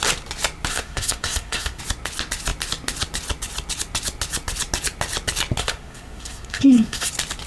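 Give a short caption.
A deck of tarot cards being shuffled by hand: a dense run of quick card clicks.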